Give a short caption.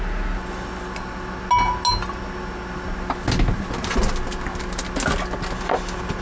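Metal cooking gear clinking and clattering: tongs knocking against a small grill pan and steel plates, with scattered sharp clicks over a steady low hum.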